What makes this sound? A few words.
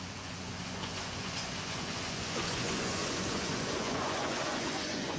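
steam locomotive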